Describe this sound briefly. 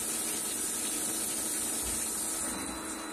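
CNC turning lathe running with cutting coolant pouring over the tooling: a steady machine hum throughout.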